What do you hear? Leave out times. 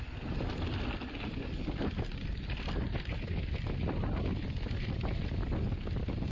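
Wind buffeting the microphone of a mountain bike descending fast on a dry dirt trail, mixed with the tyres crunching over gravel and the bike rattling over bumps in a steady stream of small knocks.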